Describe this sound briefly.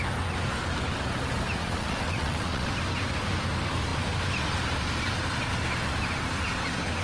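The 2015 Ford Mondeo's 2.0-litre naturally aspirated inline-four idling steadily, a low even hum.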